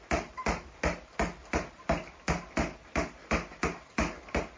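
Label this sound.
punching ball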